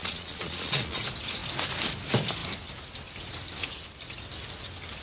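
A few faint clicks and knocks of a hand working the butterfly handle of a Bugatti brass ball valve, the sharpest about two seconds in; otherwise near silence.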